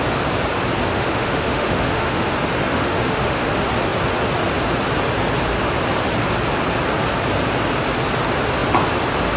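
A steady, even hiss throughout, with two sharp pops of a pickleball struck by paddles about a second apart near the end.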